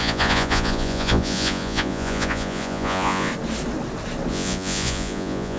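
Paper pages of a notebook being riffled and turned by hand, a run of short rustles and soft ticks, over a steady hiss of rain.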